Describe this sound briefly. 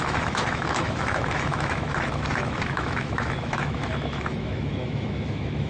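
A crowd clapping over a murmur of voices and outdoor background noise.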